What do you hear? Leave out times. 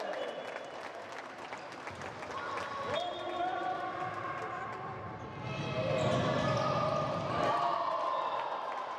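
A handball bouncing on a wooden sports-hall floor as players dribble and pass, among shouted calls from players and coaches, all echoing in the large hall.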